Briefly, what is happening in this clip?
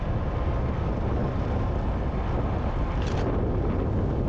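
Steady city road traffic with a heavy low rumble, recorded from a moving bicycle.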